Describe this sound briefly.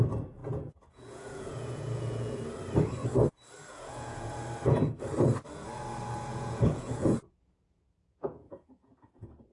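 DeWalt 20V cordless drill boring small holes through a mild-steel plate.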